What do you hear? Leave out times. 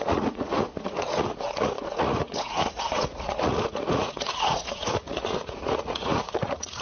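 Close-miked biting and chewing of foam ice (airy, porous frozen ice): a dense run of crunches and crackles.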